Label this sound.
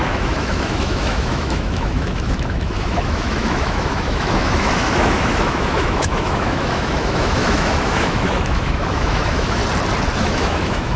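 rushing water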